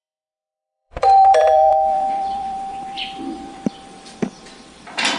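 Doorbell chiming a two-note ding-dong, a higher note then a lower one, each ringing on and slowly fading. A few faint clicks and a short rustle follow near the end.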